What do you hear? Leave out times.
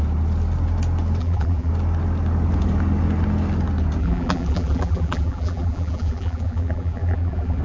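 A pickup truck's engine running under load as it pulls with a kinetic recovery rope on a skid steer stuck in pond mud.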